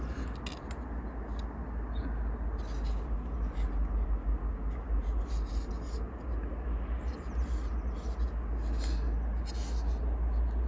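Hands handling an open Spyderco Military folding knife: light rubbing and scratching with scattered small clicks, over a steady low rumble.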